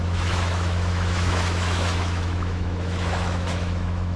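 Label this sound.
sea waves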